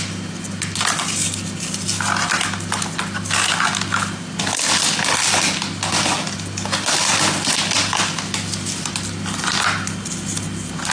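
Light rustling and scattered small clicks of hands packing a plastic lunch box: crackers set into a compartment and wrapping crinkling, over a steady low hum.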